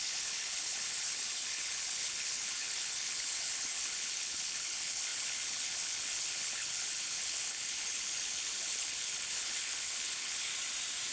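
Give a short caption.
Portable CNC plasma cutter's torch cutting sheet metal: the plasma arc and its air jet make a steady hiss.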